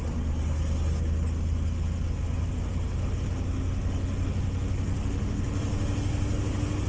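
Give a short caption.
Car cabin noise while driving on a highway: a steady low rumble of engine and tyres.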